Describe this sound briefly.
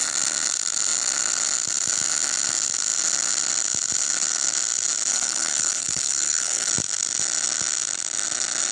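MIG welding arc with 0.035 in ER70S-6 mild steel wire under 75/25 argon-CO2 at about 150 A, running a bead on steel box tube: a steady sizzling hiss with a few scattered pops.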